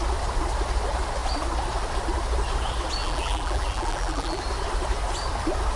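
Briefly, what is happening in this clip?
Shallow woodland creek running steadily over sandy riffles, with faint bird chirps scattered throughout.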